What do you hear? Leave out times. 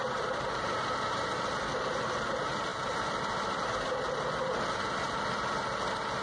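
A 2006 Dodge Stratus 2.0-litre four-cylinder engine idling roughly with a misfire. With one spark plug wire pulled off it stumbles more, which shows that the cylinder is firing and is not the dead one.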